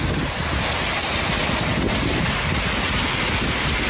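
Storm wind gusting against the microphone in uneven low rumbles, over a steady hiss of rain.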